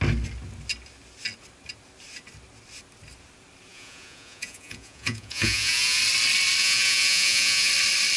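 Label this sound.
screwdriver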